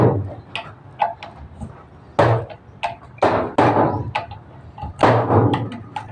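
Irregular metal clicks and clatter of a ratchet wrench and hand tools working the fittings of a disassembled Komatsu PC50MR-2 hydraulic control valve block, with a few louder, longer clatters between the sharp clicks.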